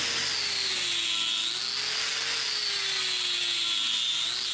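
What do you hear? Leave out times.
Handheld electric power tool cutting into the wood of a boat rudder to taper its edge.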